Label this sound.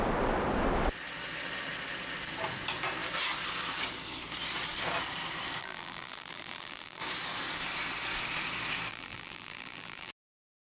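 frying steak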